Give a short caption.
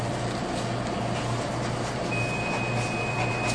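Steady low hum of room tone.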